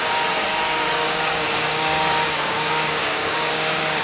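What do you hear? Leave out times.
A steady mechanical hum from a running motor, with a rushing noise and several held tones.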